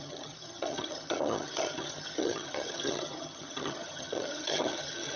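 Wooden spatula stirring and scraping vegetables and ground masala as they sauté in an aluminium pressure cooker, in repeated strokes about twice a second. There is one sharper tap about four and a half seconds in.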